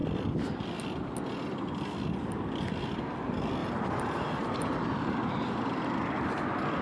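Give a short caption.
Steady road and wind noise from a bicycle being ridden on pavement.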